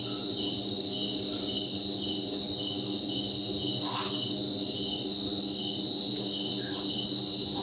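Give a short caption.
Insects chirping steadily.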